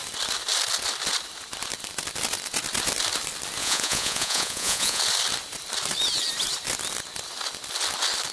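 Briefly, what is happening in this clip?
Scattered clicks and knocks of a solar panel and metal mounting frame being handled and fitted, with some rustling. A few faint short bird chirps come in later on.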